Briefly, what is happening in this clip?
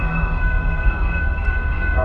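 Train horn sounding in blasts.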